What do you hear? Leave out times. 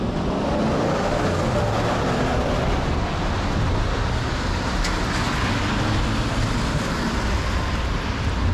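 City street traffic: cars passing in slow swells over a steady low rumble.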